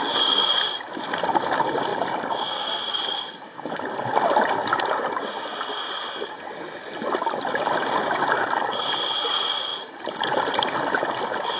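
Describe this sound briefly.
Scuba diver breathing through a regulator underwater: a short hissing inhale with a high whistle.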